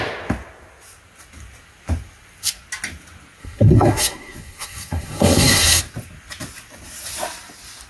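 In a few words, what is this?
hammer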